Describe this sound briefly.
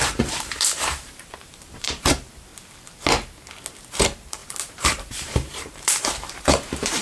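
Hands stretching, squishing and poking a dense, doughy cloud slime, giving many irregular crackling sizzles and small pops as air pockets burst.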